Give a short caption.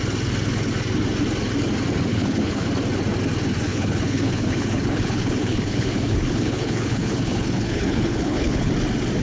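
Snowmobile engine running steadily under way.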